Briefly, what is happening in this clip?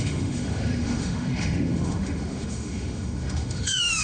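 Hydraulic pump and ram working to bend a big rig's I-beam axle.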